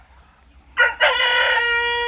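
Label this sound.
rooster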